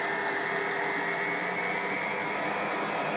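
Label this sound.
stand mixer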